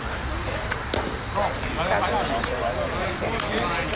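A baseball pitch popping into the catcher's mitt with one sharp crack about a second in, over a steady murmur of players' and spectators' voices. A second, fainter crack comes near the end.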